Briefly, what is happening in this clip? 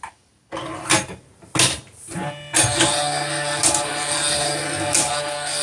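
Videojet DataFlex Plus 6420 thermal transfer printer powering up and running its startup calibration: a few scattered clicks.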